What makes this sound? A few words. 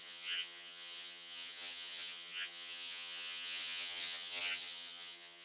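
bulbul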